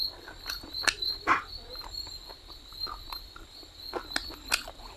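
Close-up eating of fried fish by hand: chewing with wet lip smacks and a few sharp mouth clicks, the loudest about a second in and again after four seconds, over a steady high-pitched tone.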